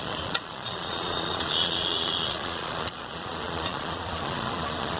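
Eggs and masala sizzling on a hot flat griddle while a metal spatula stirs and scrapes them, with two sharp clacks of the spatula on the griddle, about half a second in and about three seconds in.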